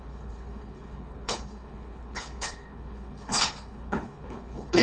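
Scattered knocks and clatter of household objects from offscreen, with a louder rustling burst midway and a sharp ringing clink near the end, over a low steady hum.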